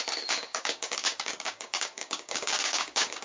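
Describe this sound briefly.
Fireworks going off in quick succession.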